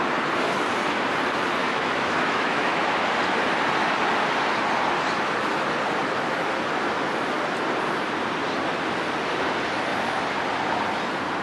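Water rushing down a concrete river channel, a steady, even rush with no breaks.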